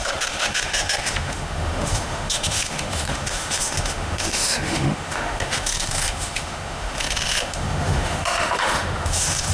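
Scissors cutting brown construction paper: repeated sharp snips in short runs with brief pauses, mixed with paper rustling as the sheet is turned.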